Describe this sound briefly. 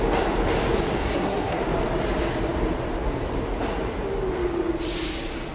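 New York City subway train pulling into an underground station.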